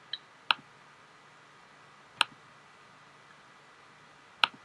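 Computer mouse buttons clicking, four sharp separate clicks at uneven gaps against quiet room tone.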